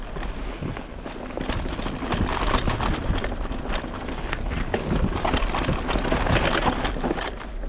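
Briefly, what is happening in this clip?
Mountain bike running down a rough downhill trail: a steady rush of wind buffeting the microphone over tyre noise, with a constant clatter of small knocks and rattles as the bike hits bumps.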